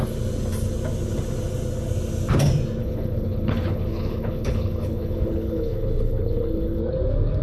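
Volvo single-deck bus engine idling, heard from inside the bus, with one loud thump about two and a half seconds in. Near the end the engine note rises as the bus pulls away.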